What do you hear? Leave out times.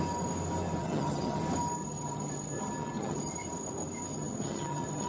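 1904 open-sided electric tramcar running along its rails: a steady low rumble with thin, high whining tones held over it.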